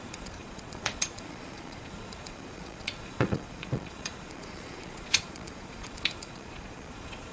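Small square-section wooden burr puzzle pieces clicking and knocking against each other as they are handled and slid into place. Irregular sharp clicks, with a duller knock a little before halfway and a crisp click just past halfway.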